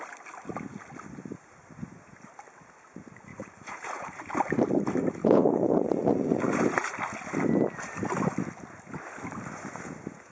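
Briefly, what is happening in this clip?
A hooked fish splashing and thrashing at the surface of a river, with wind buffeting the microphone.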